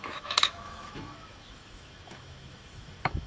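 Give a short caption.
Sparse clinks and knocks of kitchenware being handled.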